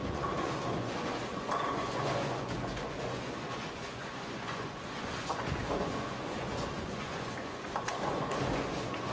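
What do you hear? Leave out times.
Bowling alley din: balls rolling down wooden lanes with a steady rumble, and pins clattering now and then from many lanes at once, over the running pinsetter machinery. A steady whine runs through it all.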